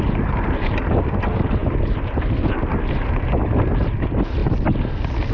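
Wind buffeting a rider's camera microphone during fast riding on a mountain bike, a steady rush and rumble with scattered small clicks and knocks.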